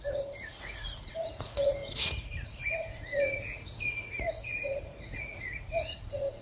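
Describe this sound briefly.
Common cuckoo calling its two-note cuck-oo over and over at a steady pace, each call a higher note dropping to a lower one.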